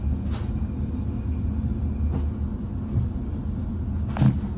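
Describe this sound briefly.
Regional passenger train running along the track, heard from inside the carriage as a steady low rumble.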